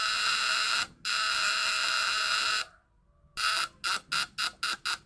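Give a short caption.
Vibrating platinum contact breaker of a battery-powered homemade fish-shocker coil buzzing harshly as it makes and breaks the coil's current to step up the voltage.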